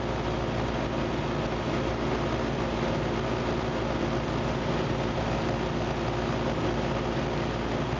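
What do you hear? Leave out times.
Single-engine light aircraft's piston engine and propeller running steadily in cruise flight, heard from inside the cockpit as an even drone with a few held tones.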